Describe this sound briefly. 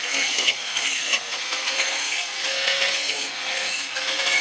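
Angle grinder grinding the edge of a forged steel knife blade: a steady, high grinding hiss over the motor's whine, swelling and easing unevenly as the disc is pressed and worked along the steel.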